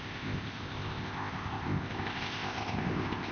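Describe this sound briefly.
Piper Pacer light taildragger's engine and propeller running on the runway.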